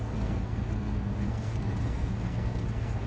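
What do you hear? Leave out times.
Steady drone of a car's engine and tyres on the road, heard from inside the moving car, with a constant low hum.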